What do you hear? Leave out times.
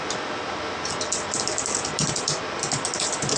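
Computer keyboard typing faintly: separate keystroke clicks coming in a few short bursts as a command is typed.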